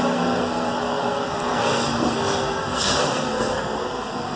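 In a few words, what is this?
room tone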